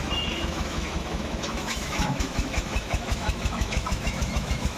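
An engine running with an even, rapid beat of about four to five strokes a second, the beat growing more distinct about two seconds in.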